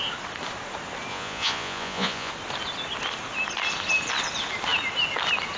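Birds chirping and calling in short pitched notes, busier in the second half, with scattered sharp clicks and one louder click a little under two seconds in.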